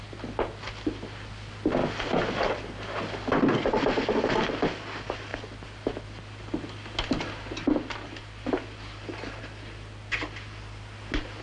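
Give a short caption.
A scuffle.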